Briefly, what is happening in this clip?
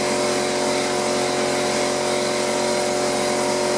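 Air compressor running steadily while a drywall texture hopper gun sprays, its air hissing high.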